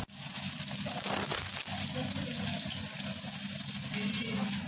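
Chips frying in hot oil in a wok, a steady sizzle, with a brief dropout just after the start.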